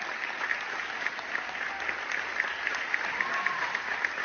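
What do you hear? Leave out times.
Audience and choir applauding: a dense patter of many hands.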